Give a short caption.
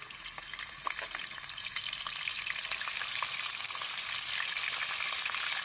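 Chicken pieces frying in very hot oil in a non-stick frying pan.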